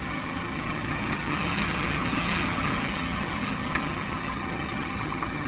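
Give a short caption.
Suzuki DR200's single-cylinder four-stroke engine running at steady, moderate revs while the bike rides over a rough dirt track. The engine note wavers slightly up and down.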